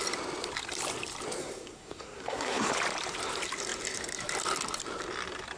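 Spinning reel being wound in fits, giving scattered soft clicks, while the line is held by a fish snagged under submerged roots; quiet water sounds at the bank underneath.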